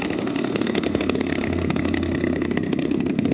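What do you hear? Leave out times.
Engine of a 40% scale Piper Pawnee radio-controlled model plane running as the plane lands and rolls along the runway.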